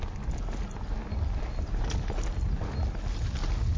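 Chromag Stylus steel hardtail mountain bike riding fast down a dirt forest trail: a steady low rumble of tyres on the ground, with scattered sharp knocks and rattles as the bike goes over bumps and roots.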